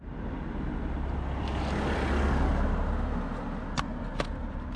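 Wind buffeting a helmet-mounted camera's microphone while riding a road bike, a steady low rumble with hiss from the ride. Two sharp clicks come about four seconds in.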